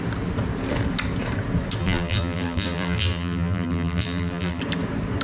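Crisp, crunchy chewing of a bite of green ambarella (cóc) fruit close to the mic: about ten sharp, irregular crunches spread over several seconds.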